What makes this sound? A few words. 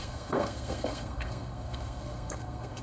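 chewing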